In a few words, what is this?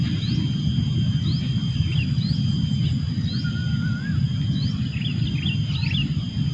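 bird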